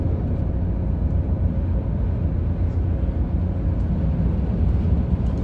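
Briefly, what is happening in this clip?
Steady low rumble and hum of a ship's running machinery, with a few faint clicks.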